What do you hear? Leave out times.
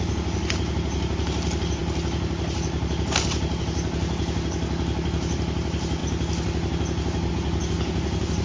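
An engine running steadily at a constant idle, with a few sharp clicks or snaps over it.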